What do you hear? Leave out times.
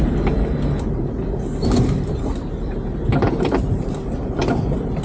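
A 4x4 driving on a rough gravel mountain track, heard from inside the cabin: a steady low rumble of engine and tyres.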